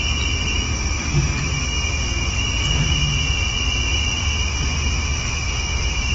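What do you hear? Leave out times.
Night insects, crickets among them, calling steadily in several high tones.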